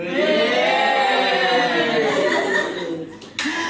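Several people's voices together in one long drawn-out chorus that rises and then falls in pitch, with a short laugh near the end.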